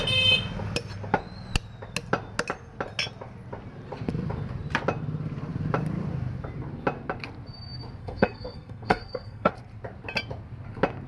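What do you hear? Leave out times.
Irregular sharp knocks and clicks of a knife and a plucked rooster being handled on a wooden chopping block, over steady street traffic noise.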